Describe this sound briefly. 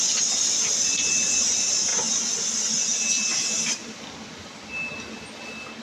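Rotary PET-bottle washing, filling and capping machine running.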